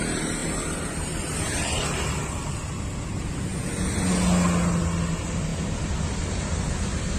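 Steady jet engine roar from a Boeing 777-300ER's GE90 engines as the airliner rolls along the runway, swelling slightly about halfway through.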